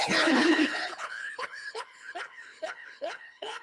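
A person laughing hard: a loud burst of laughter at first, then a run of short, breathy laugh pulses about two to three a second that grow fainter.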